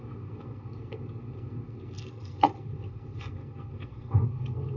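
Person chewing a lettuce wrap of ham and crab stick with mouth closed, with small soft mouth clicks throughout and one sharp click about halfway through.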